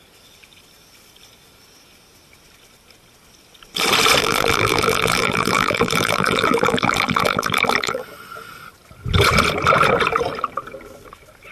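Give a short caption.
Scuba bubbles rushing and crackling underwater, coming in bursts.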